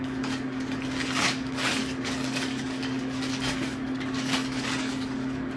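Rustling and crackling of packaging being handled while wooden spoons are unpacked, with a few louder crackles, over a steady low hum.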